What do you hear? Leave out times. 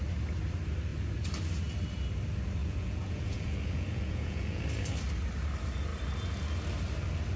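A steady low rumble, like a running engine or traffic, with scattered light clicks and rustles over it.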